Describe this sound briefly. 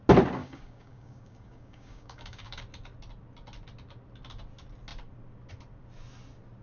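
Cardboard trading-card box and its packaging being handled and opened: rustling and tearing.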